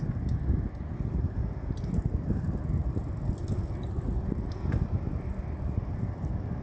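Wind buffeting a phone microphone on a moving bicycle, over tyre and road noise, with a few faint ticks.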